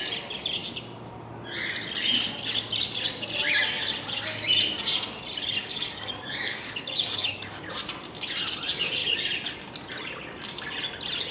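A cage of budgerigars chattering, with many short, rapid chirps and squawks overlapping without pause.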